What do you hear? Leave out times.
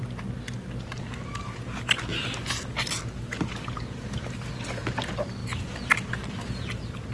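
Jersey heifer calf sucking at a feeding bottle's nipple, with irregular soft clicks. Birds chirp in short falling notes in the background.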